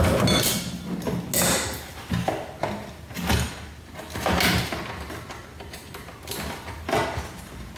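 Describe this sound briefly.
Clicks, knocks and rattles of a portable CD-cassette player's cassette deck mechanism being worked loose by hand from its plastic housing.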